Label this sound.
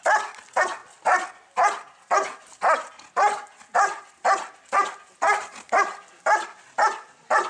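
dog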